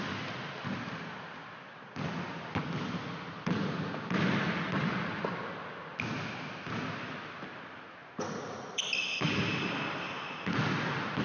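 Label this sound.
basketball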